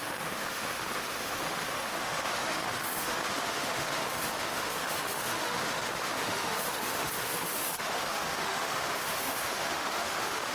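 Heavy rain pouring steadily onto the river and sandy bank, getting heavier about two seconds in.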